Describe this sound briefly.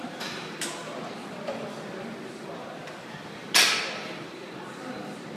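Light metal clinks and knocks from the weight plates and frame of a plate-loaded seated calf raise machine as single-leg reps are done.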